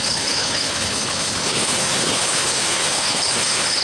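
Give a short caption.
Evening outdoor ambience of chirping insects.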